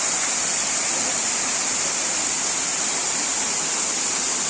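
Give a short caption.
Waterfall and churning river water rushing, a steady, even noise throughout.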